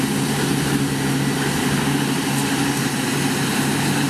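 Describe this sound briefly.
Steady mechanical hum with a low, even two-note drone that does not change throughout.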